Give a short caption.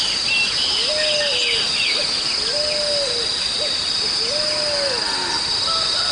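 Night-time outdoor ambience: a steady high-pitched insect drone.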